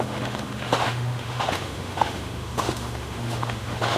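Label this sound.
footsteps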